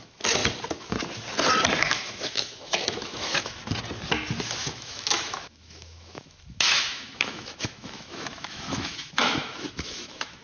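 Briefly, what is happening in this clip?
Cardboard box and packaging being handled: flaps scraping and rustling, with several sharp knocks, as a motorcycle helmet is unboxed.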